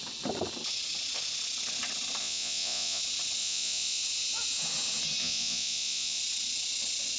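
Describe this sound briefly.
Loud, steady high-pitched buzz of insects.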